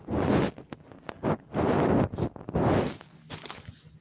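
Rustling and handling noise as a phone is moved about against bedding: three swishes of about half a second each, with a few sharp clicks between them.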